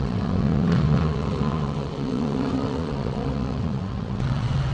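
A motor running with a low hum whose pitch slowly wavers up and down, with a faint click about a second in.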